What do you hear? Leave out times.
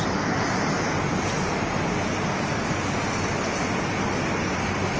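Steady engine and tyre noise of a Hummer H3 SUV driving slowly across a parking lot.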